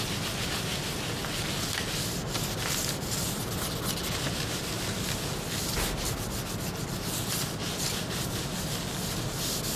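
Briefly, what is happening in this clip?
Paper towel rubbed in circles over an inked zinc intaglio plate by a gloved hand: a continuous scratchy rubbing with scattered small clicks. This is the final wiping of surface ink off the plate, leaving ink in the etched lines.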